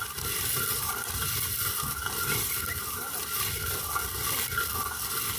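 Rotary stone hand mill (quern) grinding dry beans into flour: the upper millstone turns on the lower one with a steady gritty scraping and small clicks.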